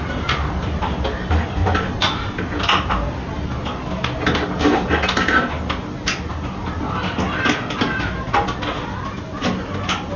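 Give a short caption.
Irregular metal clicks and knocks from a ceiling fan's down-rod and mounting hardware being hung on the ceiling hook and fitted by hand.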